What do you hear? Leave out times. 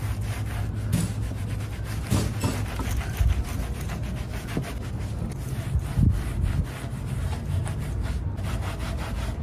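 A cloth rag wiping wood stain over a wooden chair, a soft scratchy rubbing.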